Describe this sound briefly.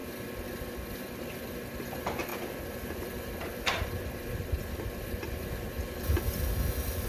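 A wrench working on bolts in a steel channel.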